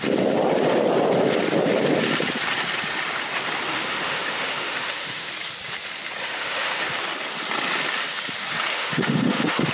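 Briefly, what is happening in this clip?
Skis sliding over packed snow with a steady hiss, while wind buffets the microphone in four louder gusts.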